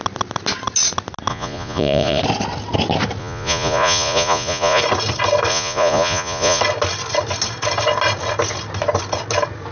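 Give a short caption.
Whole spices rattling and skittering in a hot, dry pan as a wooden spatula stirs and scrapes them around: dry-roasting whole garam masala spices, with no oil and no sizzle. A few separate knocks come first.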